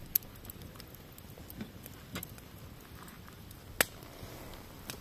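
Wood campfire crackling faintly, with scattered sharp pops at irregular intervals; the loudest pop comes about four seconds in.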